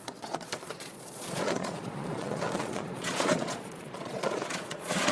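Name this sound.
crunching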